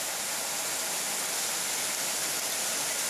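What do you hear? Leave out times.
Torrential downpour: a dense, steady rush of heavy rain, with water sheeting off the roof edge just in front of the door.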